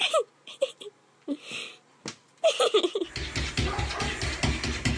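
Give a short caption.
A person laughing quietly in several short bursts.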